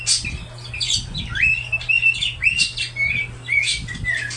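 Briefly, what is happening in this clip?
Cockatiel singing: phrases of quick, short whistled notes that bend up and down, broken by brief pauses, over a steady low hum.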